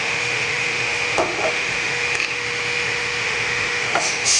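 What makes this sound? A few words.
sizzling oil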